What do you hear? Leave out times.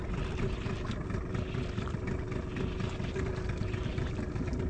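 Fishing boat's engine idling with a steady hum, under a constant rush of wind and water.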